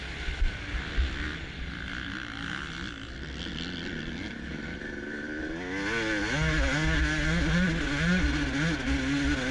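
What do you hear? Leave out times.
Suzuki RM250 two-stroke single-cylinder motocross engine revving up and down under hard riding, its pitch rising and falling as the throttle opens and closes.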